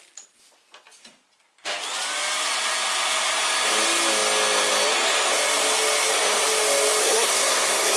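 Vax Mach Air Revive upright vacuum cleaner switched on about one and a half seconds in, after a few light clicks. It comes up to a loud, steady run within a second or so, brush bar on and at full suction, as it is pushed over a low-pile rug. A faint wavering hum runs through the noise, and the owner finds the vacuum struggling on the rug at this suction setting.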